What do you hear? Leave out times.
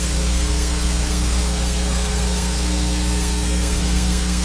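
Steady electrical hum with a constant hiss: the recording's background noise, with no other event.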